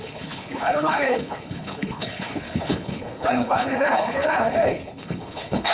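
Indistinct talk from people nearby, with a couple of sharp knocks, one about two and a half seconds in and one just before the end.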